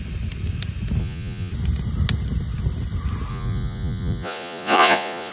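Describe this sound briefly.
Newly lit campfire of paper and split wood burning in a metal fire pit: a low rumble of flames with a few sharp crackles and pops.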